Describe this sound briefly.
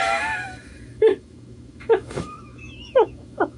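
A woman laughing helplessly.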